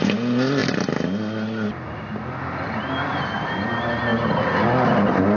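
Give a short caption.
Ford Fiesta rally car's engine revving hard, its pitch climbing and dropping again and again as it accelerates, changes gear and lifts.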